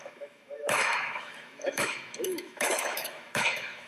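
Basketball dribbled on an indoor court floor: four bounces roughly a second apart, each echoing in the gym.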